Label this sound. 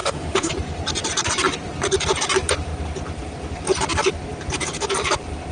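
hacksaw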